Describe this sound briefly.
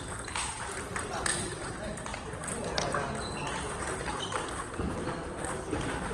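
Table tennis rallies: celluloid/plastic balls clicking off the tables and rubber-faced bats in quick exchanges, from several tables in play at once.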